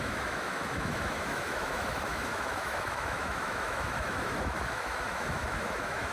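River water rushing steadily, with wind buffeting the microphone in occasional low thumps.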